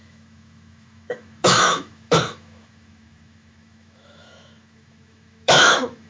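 A person coughing: two coughs close together about two seconds in, then a louder one near the end.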